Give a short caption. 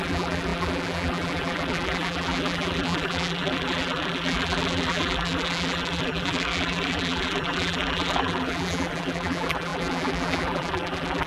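A swollen, fast-flowing river rushing steadily, with a few faint clicks.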